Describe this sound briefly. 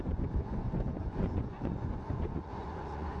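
Wind buffeting the microphone on the deck of a moving Yaroslavets motor boat, over the steady running of the boat's engine and water rushing past.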